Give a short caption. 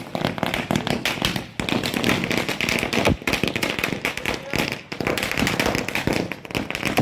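A string of firecrackers going off.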